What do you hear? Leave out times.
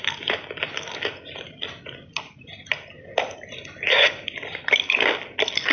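Close-up biting and chewing of crunchy dry-clay balls coated in chocolate spread, with quick runs of sharp crunches.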